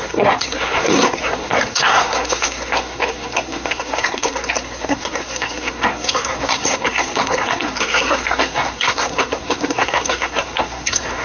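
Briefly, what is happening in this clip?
Close-miked chewing and mouth sounds of someone eating.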